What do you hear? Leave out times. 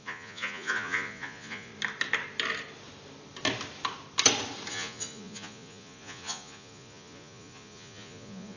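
Eggs cracked one after another against the rim of a bowl, a series of short taps, clicks and shell knocks with pauses between.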